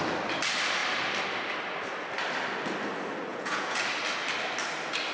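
Ball hockey sticks and the ball striking: repeated sharp knocks and thuds that echo in a large hall, over a steady background din.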